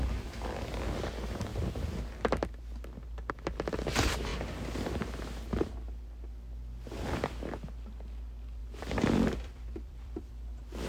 Sound effects > Vehicles
Leather Car Seat 2
Leather seat in a Jeep Wrangler Sahara. Sound of someone sitting in the chair, and movement in the chair.
auto, automobile, car, chair, interior, leather, seat